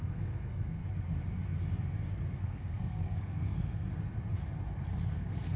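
Steady low rumble of an NJ Transit Comet II/IV passenger coach running at speed on the Northeast Corridor, heard from inside the car: wheels on the rails and the coach body carrying the running noise.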